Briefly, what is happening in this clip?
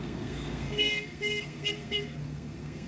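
A vehicle horn honks four short times over steady road-traffic rumble.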